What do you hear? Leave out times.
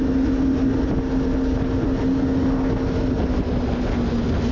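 Jet ski engine running steadily at cruising speed over a dense rush of noise.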